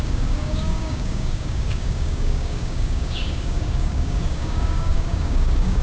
knaphoscheid, church, bells
At the Saint-Michel church in Knaphoscheid. The ambience of the small town followed by the one o clock bells and a car passing by.
Knaphoscheid, Kirche, Glocken
Bei der St. Michel-Kirche in Knaphoscheid. Die Umgebung der kleinen Stadt gefolgt von der 1-Uhr-Glocke und einem vorbeifahrenden Auto.
Knaphoscheid, église, cloches
À l’église Saint-Michel de Knaphoscheid. L’atmosphère de la petite ville suivie du carillon de 13h00 et d’une voiture qui passe.
Project - Klangraum Our - topographic field recordings, sound objects and social ambiences
Eschweiler, Luxembourg